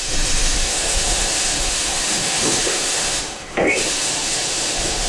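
Intercom door-release buzzer buzzing as the entrance door is unlocked remotely. It cuts out for a moment about three and a half seconds in, then starts again.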